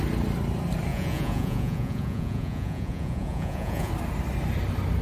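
Steady road traffic noise: a low rumble of vehicle engines and tyres passing on the road.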